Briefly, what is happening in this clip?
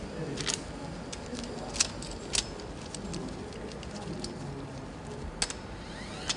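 Small steel engine parts clicking and clinking against the aluminium cylinder head of a Nissan GT-R engine as gloved hands fit the valve lifter buckets and cam-cap bolts. The clicks come at irregular intervals, a few with a short metallic ring.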